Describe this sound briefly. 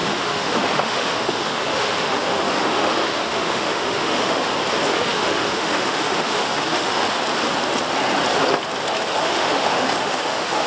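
Steady crackling and rattling of loose plastic bottles tumbling in a recycling line's feed hopper, mixed with machinery running.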